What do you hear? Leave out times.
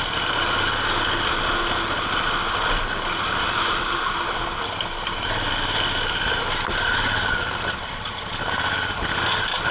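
Honda Africa Twin motorcycle riding over a rough, rocky dirt track: the engine running under a steady noise of wind and tyres on gravel. Occasional sharp knocks.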